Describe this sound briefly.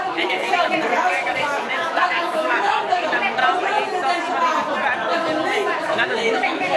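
Several people speaking aloud at once, their voices overlapping into a continuous babble in a large hall.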